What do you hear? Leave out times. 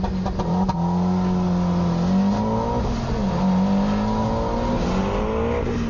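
Jeep Grand Cherokee SRT8's 6.4-litre HEMI V8 at full throttle from a standing start, heard inside the cabin: after a low rumble.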